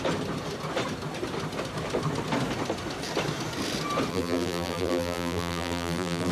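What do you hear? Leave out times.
A 1920 Brill electric interurban car rolling past, its steel wheels clattering over the rail joints.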